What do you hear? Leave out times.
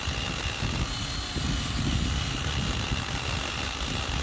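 Cordless drill spinning a rubber eraser (toffee) wheel against the inside of an alloy wheel rim, rubbing off old wheel-weight adhesive, the brand-new wheel shuddering a lot against the metal.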